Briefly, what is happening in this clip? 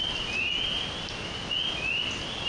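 A chorus of frogs calling.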